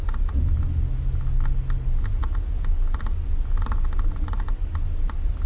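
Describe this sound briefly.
Suzuki Jimny driving on a rough dirt road.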